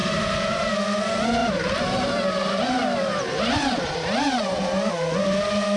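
FPV racing quad's T-Motor brushless motors and propellers whining as it flies, the pitch rising and falling with the throttle, with several quick up-and-down swoops about three to four and a half seconds in.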